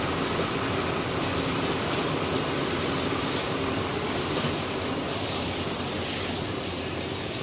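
Toilet paper production line and single-roll packing machine running: a steady, even machine noise with a high hiss on top.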